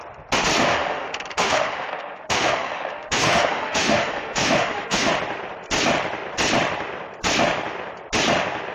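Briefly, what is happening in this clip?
AR-15 rifle fired semi-automatically.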